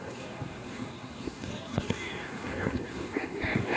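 Distant shouts and voices of players during an outdoor football match, with one sharp thump about two seconds in.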